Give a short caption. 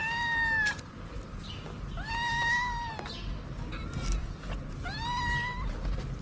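Stray cat meowing.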